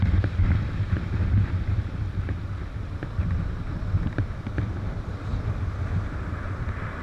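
Shallow waves washing over a shingle beach, with small clicks from the pebbles, under a low rumble of wind on the microphone. The whole sound slowly fades.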